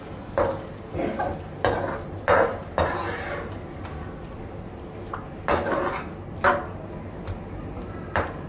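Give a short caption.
A perforated metal spatula scraping and clanking against a metal wok while a wet sauce is stirred.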